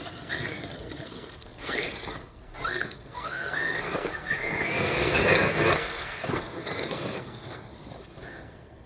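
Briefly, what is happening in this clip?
Traxxas X-Maxx 8S RC monster truck's brushless electric motor whining up and down in pitch as it repeatedly accelerates and slows, with its tyres spraying dirt and gravel.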